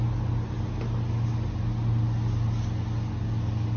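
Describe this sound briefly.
Microfiber cloth rubbing in strokes across a car's painted hood, faint against a steady low droning hum that runs throughout.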